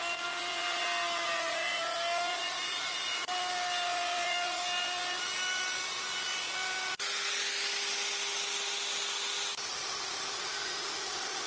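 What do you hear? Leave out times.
A power tool working wood, its motor whine wavering in pitch as it is pushed through the cut.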